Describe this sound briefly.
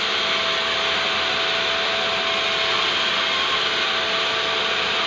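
Sawmill band saw running without a break as it rips a pulai (Alstonia) log lengthwise into boards, a steady machine noise with an even whine.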